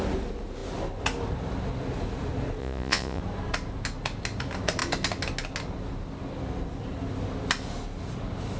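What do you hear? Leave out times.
Inside an elevator car.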